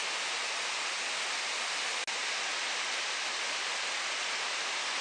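Steady rush of fast-falling mountain water, a dense even hiss with no rhythm, dropping out for an instant about two seconds in.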